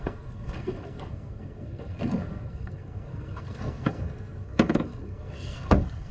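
Steady wind and water noise on an open fishing boat while a hooked fish is wound up on a slow-jigging reel, broken by a few short sharp knocks, the loudest about four and a half and five and a half seconds in.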